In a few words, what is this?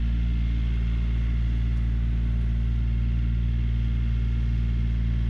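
tractor engine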